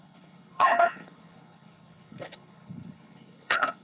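Two sharp metallic clanks, each ringing briefly, about three seconds apart: hand tools and test gear being handled.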